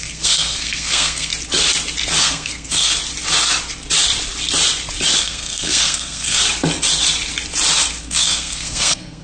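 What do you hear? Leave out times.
Dry, crunchy fried snack mixture of sev, boondi and peanuts being tossed by hand in a stainless steel bowl.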